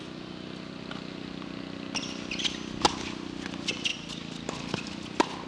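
Two sharp tennis ball strikes off racket strings about two and a half seconds apart during a rally, over a steady low engine hum. Brief high squeaks come between the hits.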